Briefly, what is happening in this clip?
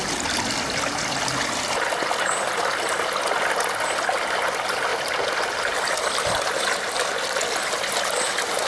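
Water trickling and running steadily.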